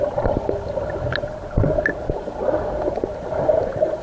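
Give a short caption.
Underwater sound heard by a submerged camera.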